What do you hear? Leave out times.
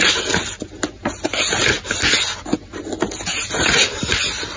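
Paperback book being handled and its pages turned: repeated papery rustles with a few sharp page flicks.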